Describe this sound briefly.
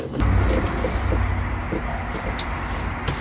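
Light clicks and taps of a fuel line and its small fitting being worked onto a plastic diesel-heater fuel tank by hand, over a steady low rumble.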